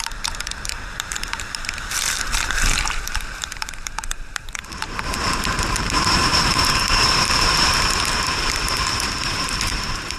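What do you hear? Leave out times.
Rough storm surf breaking and washing in, under strong tropical-storm wind, with frequent sharp crackles of water and wind hitting the camera.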